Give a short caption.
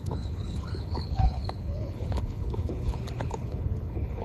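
German Shepherd puppies chewing and gnawing on raw beef bones: irregular wet clicks and crunches from teeth on meat and bone.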